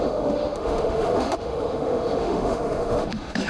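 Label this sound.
skateboard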